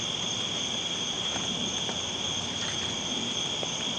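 Steady, high-pitched chorus of night insects, an unbroken shrill drone.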